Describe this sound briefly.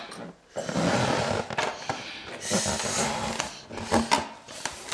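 Two people blowing up rubber balloons.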